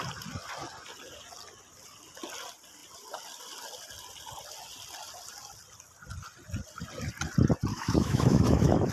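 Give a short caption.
Small sea waves washing and splashing over shoreline rocks, rising and falling.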